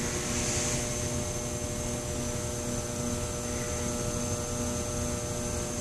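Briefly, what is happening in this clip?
Steady electrical hum made of several constant tones with a faint high whine above them.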